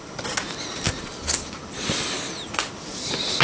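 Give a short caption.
Hands handling an iPad while a SIM card is fitted into it: four short bouts of rubbing and scraping with faint squeaks.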